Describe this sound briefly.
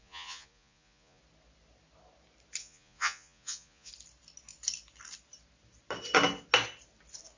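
Slime being pressed and stretched by hand.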